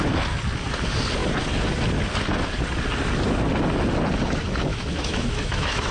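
Wind buffeting the microphone of a mountain bike descending a dirt trail at speed. Scattered short knocks and rattles from the bike run through it.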